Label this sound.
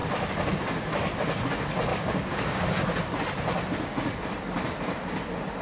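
freight train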